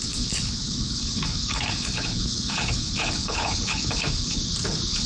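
Small metal clicks and taps of oil-cooler line fittings, 12 mm bolts with washers, being handled and threaded into a small motorcycle-style oil cooler by hand, scattered irregularly, over a steady high-pitched hiss.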